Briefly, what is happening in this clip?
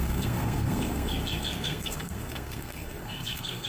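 A passing road vehicle.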